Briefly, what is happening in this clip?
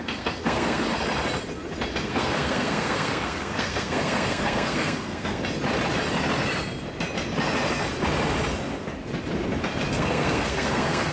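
Freight train cars rolling past close by.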